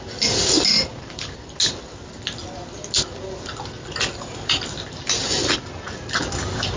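Metal spoon and fork clinking and scraping against a plate while eating. A quick cluster of clinks comes about half a second in, then single clinks every second or so.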